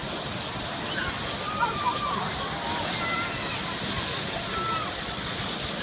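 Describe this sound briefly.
Burst water main sending a tall jet of water high into the air, heard as a steady rushing hiss of spraying and falling water.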